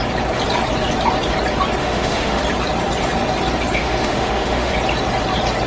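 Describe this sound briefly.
Fish aquarium water trickling and dripping steadily over a low, even hum from the tank's running pump.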